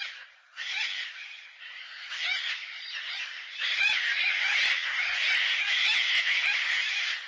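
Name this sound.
cockatoo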